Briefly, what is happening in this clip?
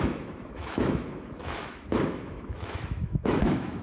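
Fireworks display.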